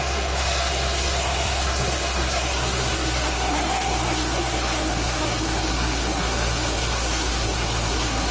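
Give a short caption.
Preet 5049 tractor's diesel engine running steadily under load as it drags a disc harrow through the soil.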